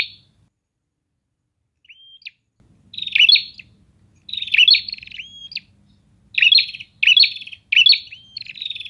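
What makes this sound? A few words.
prinia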